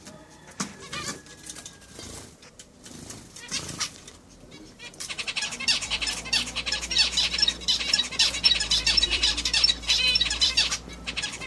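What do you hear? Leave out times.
Several zebra finches calling. After a quieter start comes a busy stretch of rapid, overlapping high calls.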